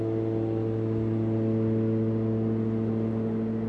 Berlin Wall of Sound, Steinstuecken 120909